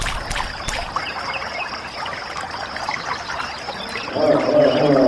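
Water trickling and sloshing, with a few sharp splashes in the first second. Near the end a voice begins chanting.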